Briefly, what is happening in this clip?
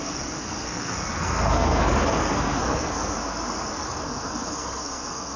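Steady high-pitched chorus of insects.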